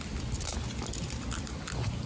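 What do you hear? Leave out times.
Black-and-white cats eating dry kibble, with irregular crisp crunches as they bite and chew the pellets, over a steady low outdoor rumble.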